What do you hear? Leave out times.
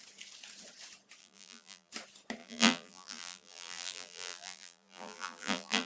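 Plastic cling film being pulled off its roll, torn and crinkled as it is wrapped around fish, in several rustling spells.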